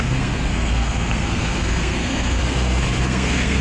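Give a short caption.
Road traffic with a large vehicle's engine running.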